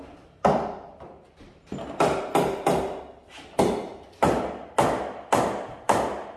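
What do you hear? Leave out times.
Hammer blows on a wooden workbench frame, driving nails into the boards.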